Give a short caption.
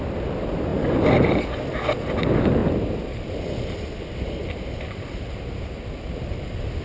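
Airflow rushing over the microphone of a pole-mounted camera on a tandem paraglider in flight.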